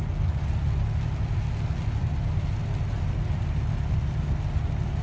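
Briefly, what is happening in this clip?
Steady low drone of a Bustech CDI double-decker bus cruising on a wet road, engine and drivetrain rumble mixed with tyre and road noise, heard from inside the cabin.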